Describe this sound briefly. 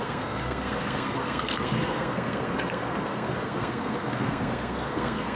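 Small songbirds singing high, quick chirping phrases, each a short run of notes stepping down, several times over a steady outdoor background hum.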